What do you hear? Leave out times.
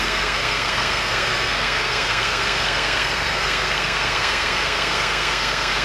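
A machine running steadily: a loud, even noise with a low hum under it.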